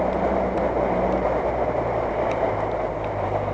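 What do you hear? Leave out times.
Off-road 4x4 engine running under load while wading through shallow water, with the rushing splash of water thrown up around the truck.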